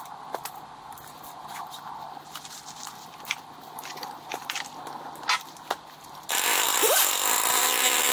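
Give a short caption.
Husqvarna T540 XP Mark III two-stroke chainsaw running, its engine revved up sharply several times.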